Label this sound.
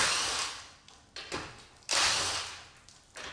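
impact wrench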